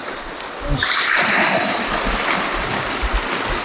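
Sea waves washing against a rocky shore, with a louder hissing surge of water starting about half a second in.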